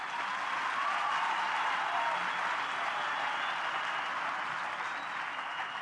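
Audience applauding, building up just after the start and tapering off near the end, with a faint voice calling out in the crowd about half a second in.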